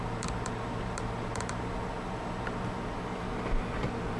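Handling noise: several light clicks and taps in the first two seconds and one more near the end, over a steady low hum.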